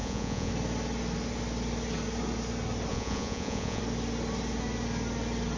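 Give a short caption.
Sailboat's auxiliary motor running steadily while motor-sailing, a constant droning hum that does not change.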